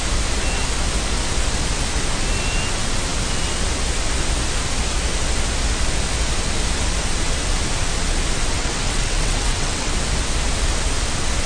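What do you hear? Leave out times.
Steady loud hiss of static from the nest camera's audio feed, even and unchanging, with a low rumble underneath.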